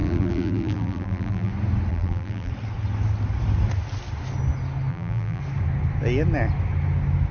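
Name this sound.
engine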